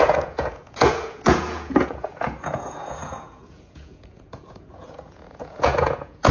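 Onion being chopped in a small hand-operated food chopper: a run of sharp knocks in the first three seconds, a pause, then two more knocks near the end.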